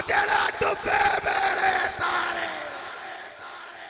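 A man's loud, chanted recitation voice through a PA system with echo, in short bursts of syllables. Then one long held note falls slightly in pitch and trails away over the last couple of seconds.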